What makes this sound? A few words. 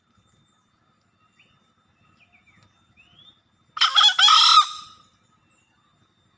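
junglefowl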